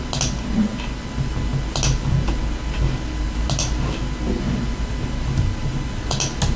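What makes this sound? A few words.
computer mouse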